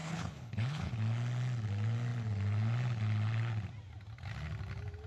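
Engines of compact demolition-derby cars revving as they churn through mud, the pitch rising and falling with the throttle.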